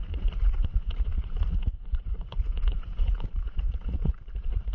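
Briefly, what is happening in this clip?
Wind buffeting the microphone over the rumble and rattle of a mountain bike being ridden over rough ground, steady throughout with many small knocks.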